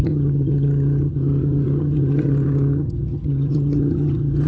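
Kawasaki KLX110 pit bike's small single-cylinder four-stroke engine running steadily under way, with rattles and knocks from the bike bouncing over rough dirt trail.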